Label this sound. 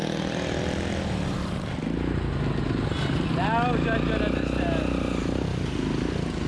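motorcycle engine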